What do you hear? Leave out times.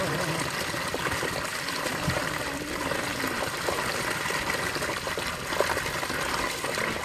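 Water running steadily through a net and splashing into a woven basket fish trap full of small puti fish.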